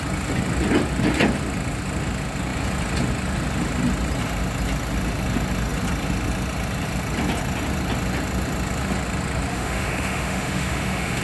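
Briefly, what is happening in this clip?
Concrete mixer truck's diesel engine running steadily at a high idle while the drum turns to discharge concrete down the chute.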